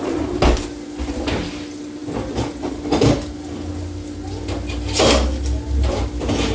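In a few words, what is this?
kitchen utensils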